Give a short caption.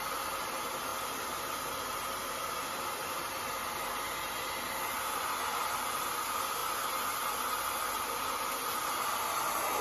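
Handheld hair dryer running steadily, blowing hot air onto the ice-covered evaporator coil of a split-type air conditioner to melt the ice.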